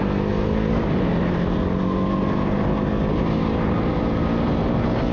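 Motorcycle engine running steadily under way, its note holding an even pitch.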